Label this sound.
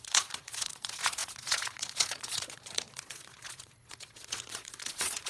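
plastic packaging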